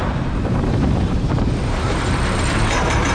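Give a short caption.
Steady low rumble of a BMW R 1250 GS being ridden slowly over a rough, muddy road.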